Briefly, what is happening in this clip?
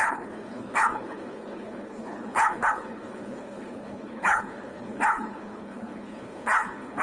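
Small dog, a Yorkshire terrier, yapping over and over.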